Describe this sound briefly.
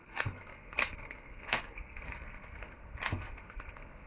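Plastic 3x3 Rubik's cube being twisted by hand.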